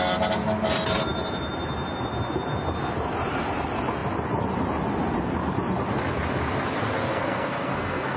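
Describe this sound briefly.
Busy city street traffic: a steady rumble and hiss of passing vehicles.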